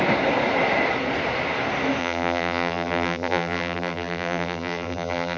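Running noise heard from inside an economy-class passenger carriage of a moving train: a steady rumble of steel wheels on the rails, with a few faint knocks.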